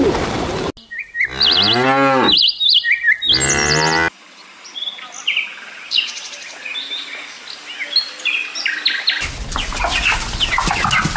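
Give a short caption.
A run of different animal sounds cut one after another.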